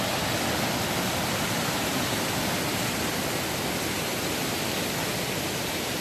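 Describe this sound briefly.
Steady rushing of a whitewater mountain creek and waterfall cascading over boulders.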